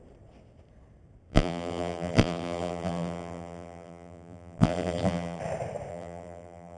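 Three shotgun shots: two under a second apart, then a third about two and a half seconds later, each followed by a long echo that fades away.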